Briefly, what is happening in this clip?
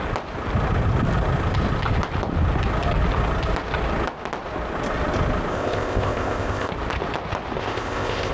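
Fireworks going off: irregular sharp bangs and crackles from bursting aerial shells, over a steady low rumbling noise.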